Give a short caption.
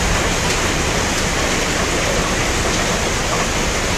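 Steady rain falling, an even hiss with no breaks or distinct drops standing out.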